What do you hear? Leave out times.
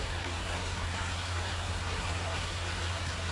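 Semi-truck diesel engine idling steadily close by, a constant low rumble, with a few light metallic clicks as the air-hose gladhands and electrical cord are handled and coupled to the trailer.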